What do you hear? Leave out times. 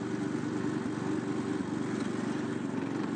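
Garden tractor engines running steadily at working speed close by. The nearest is the 1969 Cub Cadet 126 carrying the camera, with the Onan engine of a restored 1979 Sears GT 19.9 plowing snow just ahead.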